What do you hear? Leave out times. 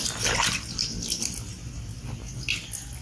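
Mostly quiet.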